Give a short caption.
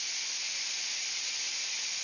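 ACF bonding machine's cooling air blowing onto the bonding head.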